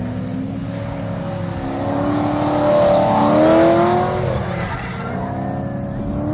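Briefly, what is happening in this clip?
Drift car's engine revving up and down through repeated throttle blips as it slides sideways.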